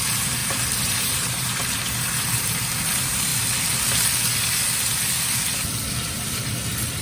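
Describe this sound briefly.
Pork and garlic shoot stems stir-frying in a pan with chili bean paste.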